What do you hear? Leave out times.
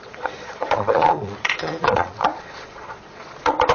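Flex-shaft drain cleaner spinning its cable inside a blocked urinal drain line: a few knocks.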